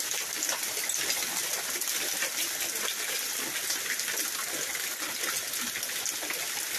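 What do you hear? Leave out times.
Hail and rain coming down steadily onto a paved patio and plastic plant pots: an even hiss dotted with many small ticks of stones striking.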